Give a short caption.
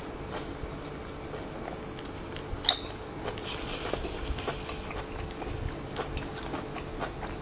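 A person chewing and biting fresh raw vegetables, with soft crunches and wet mouth sounds. A few sharper clicks stand out, and a steady faint hum runs underneath.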